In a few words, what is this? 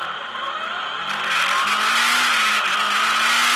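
car engine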